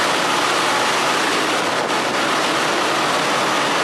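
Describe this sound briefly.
Steady, loud machinery din of a ship's engine room with its diesel engines running: an even noise with faint steady hum tones running through it.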